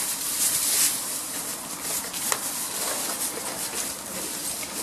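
Rustling and scuffling of straw and hay as goats crowd and nose at the camera, with a single sharp click about two seconds in.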